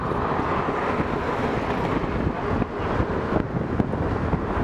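Inside a moving LiAZ-677M bus: its ZIL-375 V8 petrol engine running under way, with road noise and many short knocks and rattles from the body.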